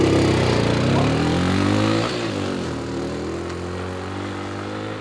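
Small motorcycle engine pulling away and accelerating. Its pitch rises, drops briefly about two seconds in, then climbs again as it fades into the distance, and it cuts off suddenly near the end.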